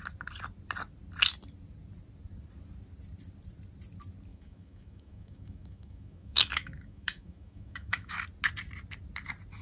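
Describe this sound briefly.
Clear slime loaded with sprinkles, glitter, beads and gold leaf in a glass bowl being handled, giving irregular crunchy crackles and clicks with a few sharper clicks standing out.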